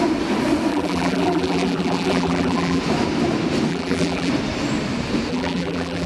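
Berlin U-Bahn small-profile train on the U2 line running along the track: a steady rumble of wheels on rail with some clickety-clack, easing slightly near the end.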